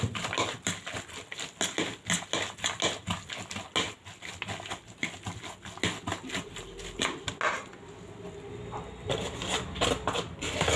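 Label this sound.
fork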